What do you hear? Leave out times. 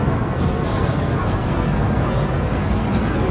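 Steady outdoor background noise with a low rumble and faint, short high chirps now and then.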